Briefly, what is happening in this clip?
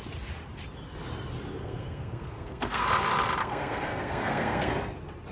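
Floor jack being let down under a pickup.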